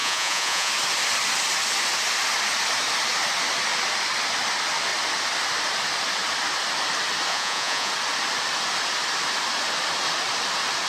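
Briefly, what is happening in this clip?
Two ZX9066A three-layer firework wheels burning, their drivers giving off a steady, loud hiss of spraying sparks as they spin.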